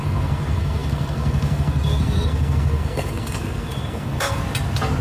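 Steady low rumble of the blower fanning the wood fire under the kadai. A few sharp metallic knocks of the slotted ladle against the iron wok come about three seconds in and again around four and a half seconds, the second one the loudest.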